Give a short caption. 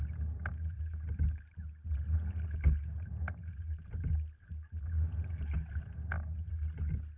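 A cedar-framed, cloth-covered sliding-seat rowing wherry under way: water rushing along the hull and oars working in their oarlocks, with scattered sharp clicks over a steady low rumble.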